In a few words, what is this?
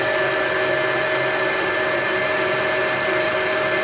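lathe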